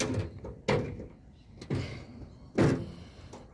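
About six sharp metallic snaps and knocks on a roller shutter's aluminium side guide as it is pop-riveted in place, each with a brief ring.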